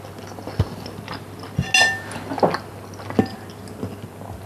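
A metal fork clinks sharply against a ceramic plate about one and a half seconds in, ringing briefly, and taps it again more lightly about a second and a half later, among soft chewing and small mouth clicks.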